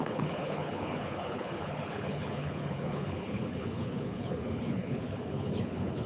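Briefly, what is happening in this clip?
Boeing 737-800's CFM56-7B turbofan engines running at low taxi thrust.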